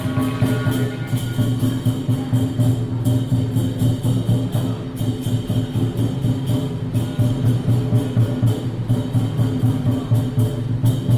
Shuidui St., Tamsui Dist. - Walking in a small alley
temple fair, Walking in a small alley
New Taipei City, Taiwan, March 2017